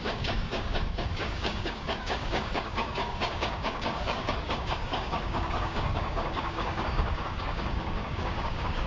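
A train moving through the station: a fast, even run of beats, several a second, over a steady hiss and low rumble. The beats fade out about halfway through.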